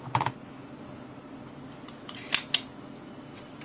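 Spring-loaded desoldering pump (solder sucker) clicking as it is worked to suck up a blob of solder: a short clatter of clicks about a third of a second in, then a louder cluster of sharp clicks about two and a half seconds in, with a couple of faint ticks after.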